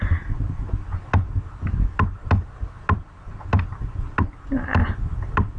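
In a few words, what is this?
computer clicks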